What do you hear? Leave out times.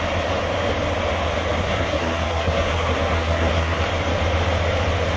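Steady rush of a shallow, rocky river flowing over stones: an even hiss with a low rumble beneath, unbroken throughout.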